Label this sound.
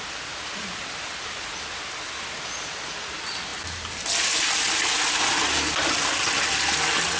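pouring water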